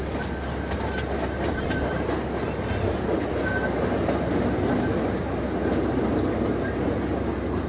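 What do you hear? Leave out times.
A small park ride train running steadily: the drone of its motor and the rolling rumble, with clicking and rattling from the open passenger cars.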